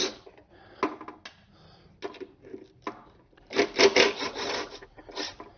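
Handling noise on a steel window-assembly case: scraping, rubbing and light clicks of a cordless driver and small bolts being worked. A few clicks come about a second in, and a denser run of rasping scrapes around four seconds in.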